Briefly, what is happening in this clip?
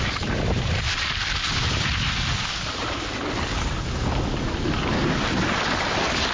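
Wind buffeting an action camera's microphone while skiing downhill, over the hiss of skis sliding on packed snow.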